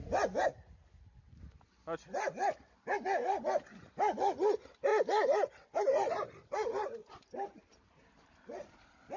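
A dog barking over and over, with a fast run of short barks from about two and a half to seven and a half seconds in and a few single barks before and after.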